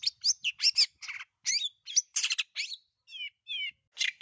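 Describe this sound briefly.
Long-tailed shrike (cendet) singing.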